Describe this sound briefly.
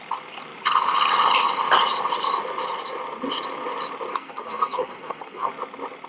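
Keurig K-Café brewing a hot shot of coffee onto ice in a glass.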